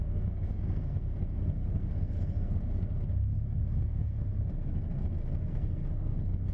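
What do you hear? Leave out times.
Inside a 1999 Isuzu Cubic KC-LV380N diesel city bus under way: a steady low engine rumble with road noise and small knocks and rattles.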